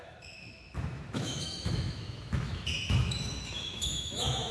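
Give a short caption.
Basketball bouncing on a hardwood gym court as it is dribbled, with many short sneaker squeaks and players' voices, echoing in a large hall.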